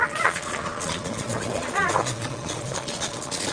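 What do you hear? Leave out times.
Dog whimpering: a few short, high squeaks and whines.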